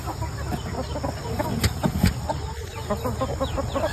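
A flock of chickens clucking in many short, scattered notes, with a couple of sharp clicks about two seconds in.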